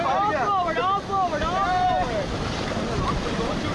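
Whitewater rapid rushing, with wind buffeting the microphone. Voices call out over it for about the first two seconds, then only the water and wind remain.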